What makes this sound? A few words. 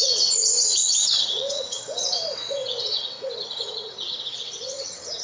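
birds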